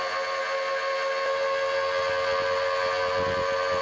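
Milling machine running a Woodruff key cutter steadily through a shaft, cutting a keyseat, a sound with several steady tones over a high hiss. The shaft sticks out far enough from the vise to make the cut chatter a little.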